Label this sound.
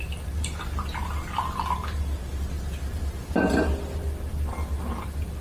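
liquid pouring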